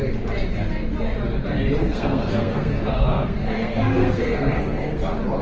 Zhongshan N. Rd., Taipei City - In the coffee shop
In the coffee shop, Binaural recordings, Zoom H4n+ Soundman OKM II
Taipei City, Taiwan